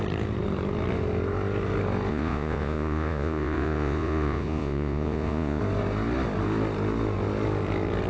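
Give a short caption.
ATV engine running under throttle while being ridden through sand dunes, its pitch rising and falling with the throttle.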